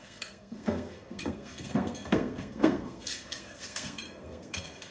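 Irregular sharp knocks and clinks of hand tools and fittings while a toilet pan is being fitted, the loudest ones in the first three seconds and lighter clinks after.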